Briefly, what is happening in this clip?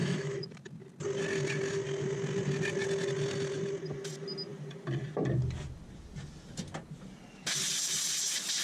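Nova DVR Saturn wood lathe running with a resin-and-wood pot held on a jam chuck, a gouge scraping and cutting away the tenon, while a steady tone sounds throughout: the peculiar noise this jam chuck makes, cause unknown to the turner.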